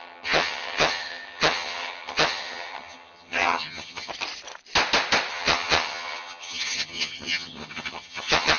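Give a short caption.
Glock 19 9mm pistol fired rapidly in quick pairs and strings of shots, with short breaks between strings.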